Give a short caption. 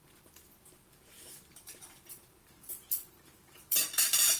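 Eating by hand from a plate close to the microphone: scattered small clicks and taps of fingers and food against the plate.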